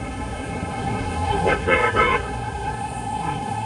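Road traffic with vehicle horns: a long, steady siren-like horn tone that rises in pitch at the start, holds and then falls away, and a horn beeping in quick short pulses about two seconds in.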